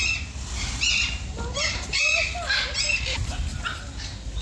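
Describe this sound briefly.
Fowl calling.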